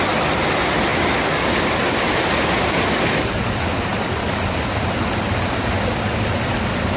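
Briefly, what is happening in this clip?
Mountain stream and small waterfalls rushing over boulders: a steady hiss of water.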